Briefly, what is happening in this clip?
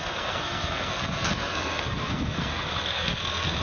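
A motor vehicle's engine running steadily, a low hum under general street traffic noise.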